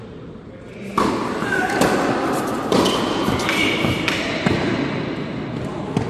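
Tennis rally on an indoor hard court: a series of sharp racket-on-ball hits and ball bounces, starting about a second in. Voices carry in the large hall.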